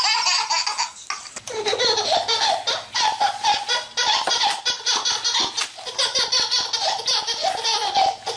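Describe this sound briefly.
Babies laughing hard in repeated belly laughs and giggles.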